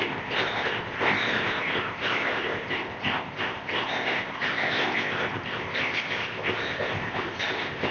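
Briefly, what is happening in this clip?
Steady, loud workshop machinery noise with a constant low hum and a continuous fine rattle, while an induction heater's coil heats a bundle of steel rods.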